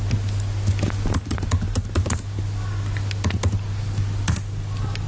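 Computer keyboard typing: short, irregular key clicks, with one louder click about four and a half seconds in. A steady low hum runs underneath.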